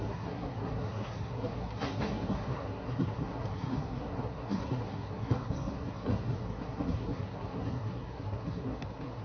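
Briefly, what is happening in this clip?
Train running along the track, heard from on board: a steady rumble of wheels on rail with a few sharp clicks.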